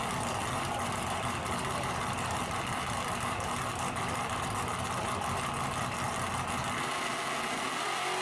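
A drag-race car's engine running loud and rough at the starting line. Near the end it launches, and its note climbs as it pulls away down the strip.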